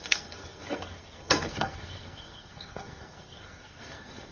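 Small hand tools, a tape measure and a steel combination square, handled and set on a wooden board: a few light clicks and knocks in the first two seconds, the loudest about one and a half seconds in, then only faint room noise.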